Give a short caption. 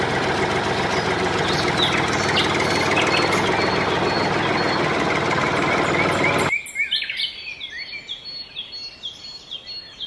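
Birds chirping and twittering.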